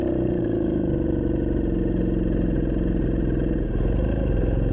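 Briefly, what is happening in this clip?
BMW R1200RS motorcycle's boxer-twin engine running steadily at idle.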